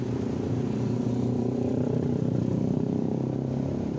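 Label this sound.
vehicle engine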